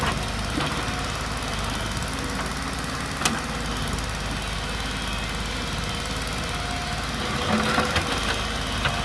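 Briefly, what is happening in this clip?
JCB tracked excavator's diesel engine running steadily as it digs, with several sharp knocks and clanks from the steel bucket striking stone rubble.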